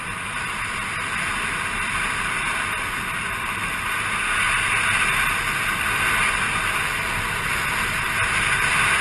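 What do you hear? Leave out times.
Motor scooter underway: a steady rush of wind and road noise over the engine, growing gradually louder.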